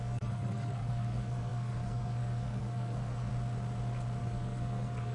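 Steady low hum with a thin higher tone under an even hiss, with a faint tick about half a second in.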